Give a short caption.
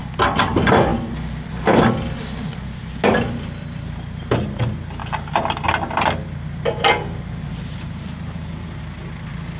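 Sharp metal clanks and bangs, singly and in quick clusters, as the corn head of an old forage harvester is pulled and levered off, over a steady engine idling in the background.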